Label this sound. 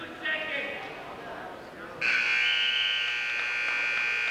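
buzzer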